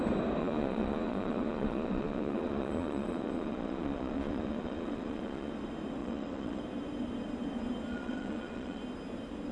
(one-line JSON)
{"title": "Rue du Château d'Eau, Bordeaux, France - Tramway UFO", "date": "2022-02-12 08:05:00", "description": "A real architectural UFO, the former “Caisse d’épargne” of the architects Edmond Lay, Pierre Layré-Cassou and Pierre Dugravier was built in 1977 and became in 2014 the brutalist building of Bordeaux classified as a historical monument.", "latitude": "44.84", "longitude": "-0.58", "altitude": "21", "timezone": "Europe/Paris"}